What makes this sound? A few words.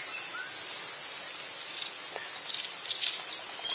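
insects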